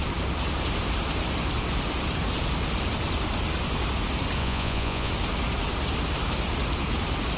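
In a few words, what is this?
rain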